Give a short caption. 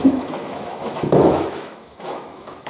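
Cardboard shipping box being handled while boxed sets are lifted out of it: rustling and scraping of cardboard.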